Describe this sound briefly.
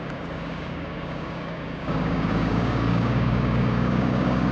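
Heavy fire-service water tanker's diesel engine idling.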